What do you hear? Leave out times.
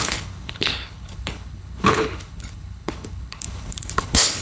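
Plastic wrapping being torn and peeled off an L.O.L. Surprise toy ball, crinkling and crackling.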